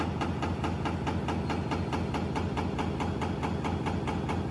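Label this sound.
breaker hammer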